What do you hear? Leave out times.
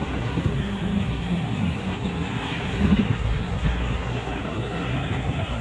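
Diesel engine of a Volvo crawler excavator running steadily.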